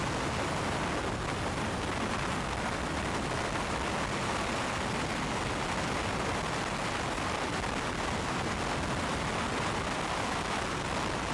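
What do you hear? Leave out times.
Loud engine and wind noise at the open door of a small high-wing jump plane.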